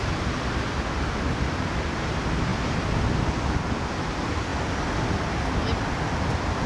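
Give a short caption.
Steady rushing noise of wind buffeting an outdoor camera microphone, with a fluctuating low rumble.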